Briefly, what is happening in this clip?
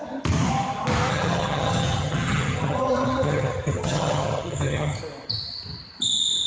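Basketball bouncing and being dribbled on a hardwood gym floor, with rubber-soled sneakers squeaking in short high-pitched chirps as players cut and stop, and players' voices, all echoing in a large gym hall.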